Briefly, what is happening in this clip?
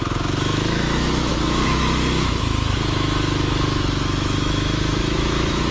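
Motorcycle engine running under way, its pitch shifting up and down with the throttle.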